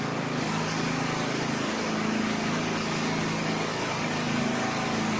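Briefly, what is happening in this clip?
Engine of a motorised hazelnut harvesting machine running steadily.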